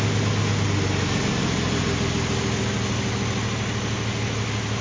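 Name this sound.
truck exhaust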